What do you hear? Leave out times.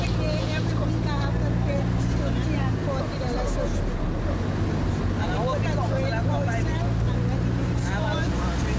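Minibus taxi engine running, heard from inside the passenger cabin.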